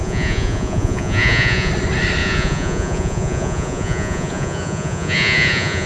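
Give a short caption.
Wild animal calls in a rainforest.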